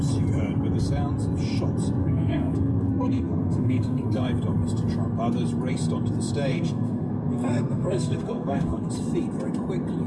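Car cabin road noise with a steady engine hum, under a radio news report playing a recording from a crowd, with voices shouting and calling out at irregular moments.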